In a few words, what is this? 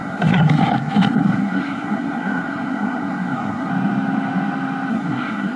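great tit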